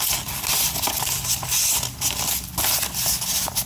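A hand-forged carbon-steel knife, made from a railroad spike, slicing through a hand-held sheet of printer paper in short, irregular strokes, with the paper rustling and crinkling. This is a paper-cutting test of an edge that has lost a little sharpness: it cuts cleanly in parts and snags in a few spots.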